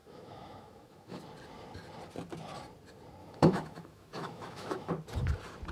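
Hands handling a thin wooden strip: soft rubbing and scraping as it is laid into a recess in the worktop and pressed into place, with three light knocks about three and a half, five and five and a half seconds in.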